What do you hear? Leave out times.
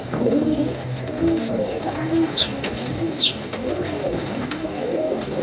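Several Vieshiana high-flyer pigeons cooing continuously, their coos overlapping and rising and falling in pitch. A few short, high chirps cut in now and then, over a steady low hum.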